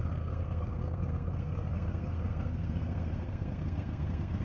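Heavy engine of a super stock pulling tractor idling steadily, a constant low hum.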